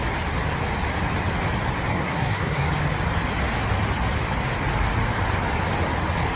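Steady road-vehicle noise: traffic and engines running nearby, with a low engine hum.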